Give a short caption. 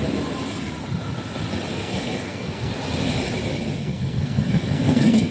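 Passenger train passing at low speed, its wheels clattering over the rail joints. The sound swells as the train approaches, is loudest as the coaches go by, and fades as it pulls away.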